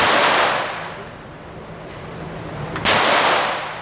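Two gunshots about three seconds apart in an indoor shooting range, each ringing out in the room for about a second, with a couple of faint clicks between them.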